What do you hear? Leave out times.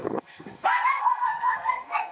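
A pug's voice: a short call.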